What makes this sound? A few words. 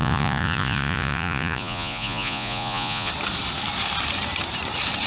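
pouring salt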